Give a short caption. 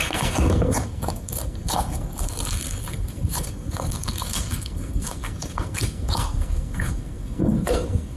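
Hard plastic cases and modelling clay being handled: quick plastic clicks and crackles as clay is squeezed out of a compartment box, a few louder clacks.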